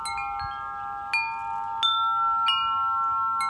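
Metal chimes ringing softly: about eight light strikes at uneven intervals, their tones overlapping and ringing on as a steady chord.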